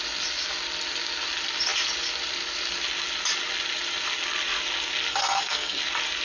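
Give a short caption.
Chicken sizzling in oil in a pot with a steady hiss, while a serving spoon knocks and scrapes against the pot now and then as cooked basmati rice is spooned on top.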